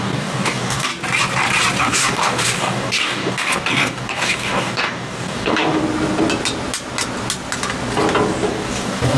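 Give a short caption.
Metal spatula and turner scraping and clattering irregularly against a large steel wok as fried chicken is tossed through a bubbling chili sauce for dakgangjeong, with the sauce sizzling underneath.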